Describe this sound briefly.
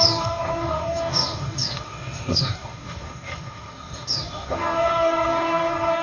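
Birds chirping in short, falling calls, repeated many times, over a low outdoor rumble.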